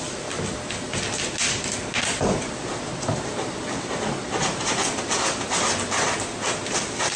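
Kittens climbing and scrambling on a padded metal exercise frame: scattered sharp knocks and clicks of the frame, two sharp ones about one and a half seconds in, then a busier run of small knocks and scrabbling that is loudest near the end.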